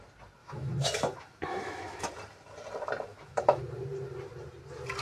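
Kachnar flower buds being handled and dropped by the handful into an aluminium pressure cooker holding water: rustling, light splashes, and a few clinks and knocks against the metal.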